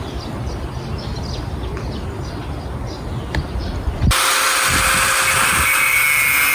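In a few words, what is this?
angle grinder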